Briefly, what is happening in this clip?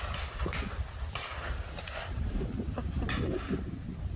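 Shotguns firing repeatedly at irregular intervals as driven pheasants fly over the line of guns, each shot a sharp bang. Heavy wind rumble on the microphone throughout.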